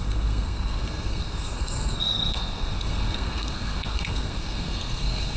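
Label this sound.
crow pecking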